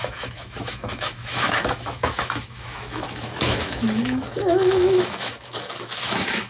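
Paper rustling and crinkling as a paper booklet and wrapping paper are handled and unfolded, in irregular bursts of crackle. About three and a half seconds in there is a short hummed voice sound.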